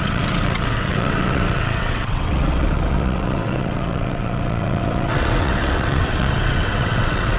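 A motor vehicle's engine running steadily under loud wind rush and road noise, as heard from a vehicle moving alongside a cyclist. The character of the noise shifts abruptly about two and five seconds in.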